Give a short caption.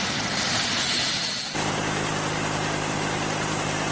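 Helicopter running with rotors turning.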